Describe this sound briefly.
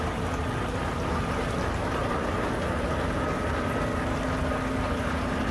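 Volvo semi truck's diesel engine running steadily as the tractor-trailer moves at low speed, a constant deep hum with a faint steady whine above it.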